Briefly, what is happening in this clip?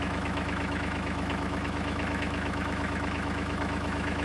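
A 1986 Ford farm tractor's engine idling steadily.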